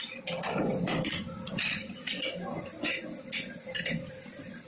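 Steel and glass bowls and a steel spoon being handled and set down on a kitchen counter: a dozen or so short clinks and knocks over about four seconds.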